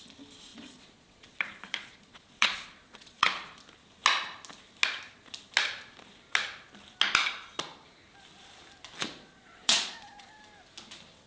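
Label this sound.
dough scraper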